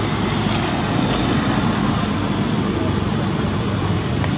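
Steady outdoor background rumble and hiss with a constant high-pitched whine, and no distinct sound standing out.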